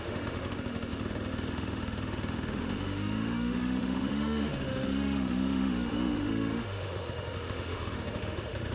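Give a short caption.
Dirt bike engine heard from the rider's seat, its pitch climbing and dropping repeatedly as it accelerates and changes speed.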